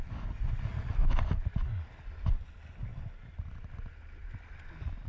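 Wind buffeting the microphone over small waves lapping, with knocks and rattles from a baitcasting rod and reel being cast and reeled in. The loudest knock or gust comes about a second in.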